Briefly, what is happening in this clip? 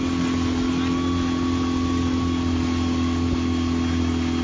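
Yamaha 8 hp outboard motor running steadily at constant throttle, its pitch unchanging, while towing a person on an inflatable board.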